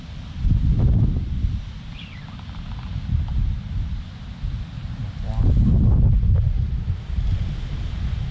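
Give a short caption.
Wind buffeting the microphone, a low uneven rumble that swells in gusts.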